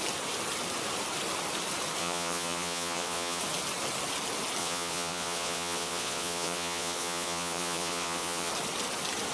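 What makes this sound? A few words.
rain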